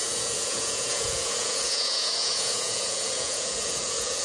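Jellyfish handheld pet dryer running steadily as it blows on a short-haired dog: a rushing hiss of air over a faint motor hum. About two seconds in the hiss swells louder and brighter for about half a second, then settles back.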